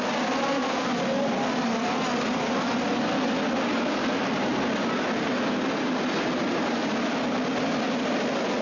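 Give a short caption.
Midget race car engines running hard on track inside an arena, several cars at once, their pitch rising and falling as they lap.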